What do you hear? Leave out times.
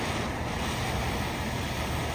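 Steady roar of fire apparatus diesel engines running at the scene, their pumps supplying hose lines.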